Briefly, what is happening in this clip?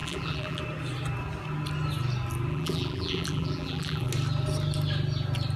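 Small birds chirping in quick, repeated calls, over close chewing of chicken wings with small wet clicks.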